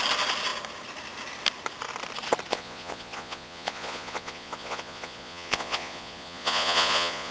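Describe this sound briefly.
Drag lift running past a tower: scattered sharp clicks.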